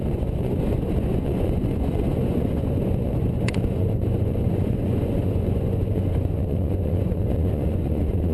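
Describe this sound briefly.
2002 Subaru WRX turbocharged flat-four exhaust (Invidia downpipe, SRS mid-pipe, custom resonator axle-back), heard from outside at the rear of the car.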